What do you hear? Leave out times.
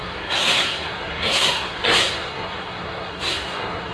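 A long-handled broom brushed against the ceiling and upper walls.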